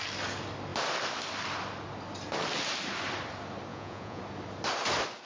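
Several gunshots a second or two apart, each followed by a fading echo under the covered firing line; the loudest comes about four and a half seconds in.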